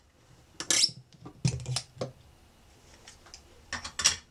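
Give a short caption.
Scattered clinks, knocks and crinkles from hands working a wooden bridge-removal jig and aluminium bubble-foil insulation on an acoustic guitar top.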